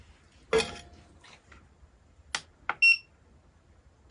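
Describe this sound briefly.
Portable power station beeping.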